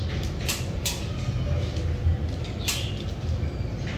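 A few short metallic clicks from the punching bag's hanging chain and hook as they are handled and adjusted at the ceiling, over a low steady hum.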